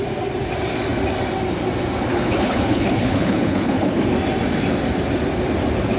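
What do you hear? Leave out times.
Autorack freight cars rolling past close by: a steady rumble and clatter of steel wheels on the rails, with a thin wheel squeal now and then.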